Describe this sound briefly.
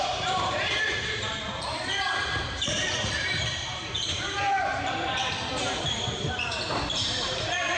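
Basketball game sounds on a hardwood gym court: a ball bouncing, with many short sharp impacts, under the voices of players and spectators.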